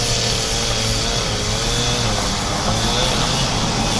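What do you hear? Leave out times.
Chainsaw running and cutting into a storm-downed tree, its engine pitch wavering up and down over and over as the chain loads in the wood and revs free.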